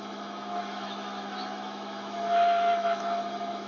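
Stage amplifier humming steadily between songs, with a sustained electric guitar tone coming and going over it and a brief louder burst about two and a half seconds in.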